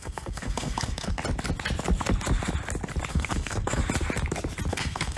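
A boxer dog nuzzling right up against the phone: irregular close knocks, rubbing and rustling on the microphone, with a low rumble underneath.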